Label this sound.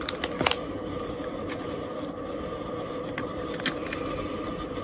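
plastic packaging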